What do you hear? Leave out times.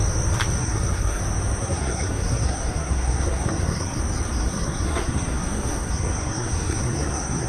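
Steady high-pitched drone of insects in the vegetation, with a few brief bird chirps over a constant low rumble.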